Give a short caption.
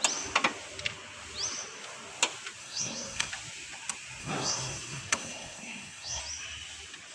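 A few sharp metallic clicks and taps of a ring spanner working the car battery's negative terminal clamp loose, to disconnect the battery for an ECU reset.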